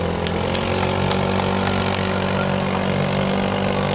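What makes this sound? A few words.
go-kart engine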